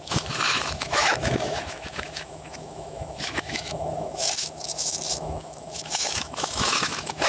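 Plastic packaging being handled: short crinkling, scraping rustles from a bag of sprinkles and a plastic container, one early and a run of them in the second half.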